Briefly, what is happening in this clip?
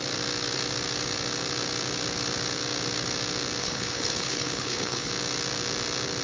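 AC TIG welding arc on aluminum plate, a steady hum with a hiss over it as filler rod is fed into the puddle. The pass is run with too little heat, the base metal not hot enough, so the bead crowns up instead of wetting in.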